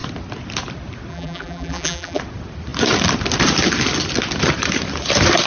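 Clear plastic packaging of a paper crafting kit crinkling as it is handled: a few light crackles at first, then continuous crinkling from about two and a half seconds in.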